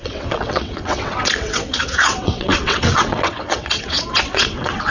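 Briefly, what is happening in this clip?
Close-miked eating sounds: a person biting and chewing fatty pork and raw onion, with many crisp crunching clicks.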